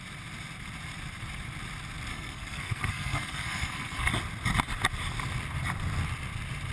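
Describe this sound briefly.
Land sailing cart rolling fast over a hard dry lake bed, with wind buffeting the microphone and the frame rattling.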